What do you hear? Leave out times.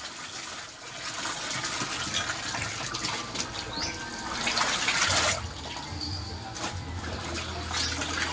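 Cast-iron hand water pump worked by its lever handle.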